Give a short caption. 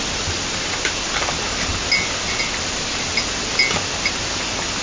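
A cat eating dry kibble from a raised ceramic bowl.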